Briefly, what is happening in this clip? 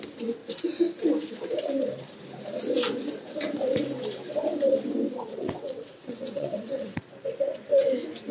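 Several domestic Qasuri pigeons cooing over one another without a break, with a few short scratchy rustles in between.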